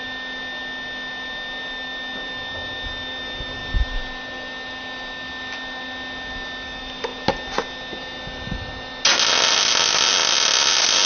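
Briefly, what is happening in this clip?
Steady low hum with a few light knocks.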